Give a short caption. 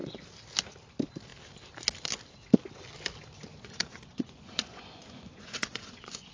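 Brussels sprouts being snapped off the stalk by gloved hands and dropped into a plastic crate.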